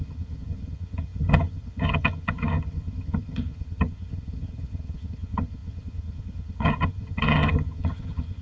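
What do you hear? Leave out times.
A few irregular knocks and scuffs from someone moving about and handling things close to the microphone.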